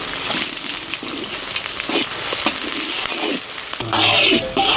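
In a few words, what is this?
frying onions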